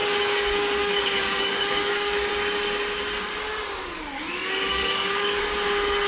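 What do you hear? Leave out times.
Cordless drill-driver drilling.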